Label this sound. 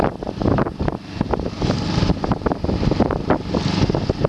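wind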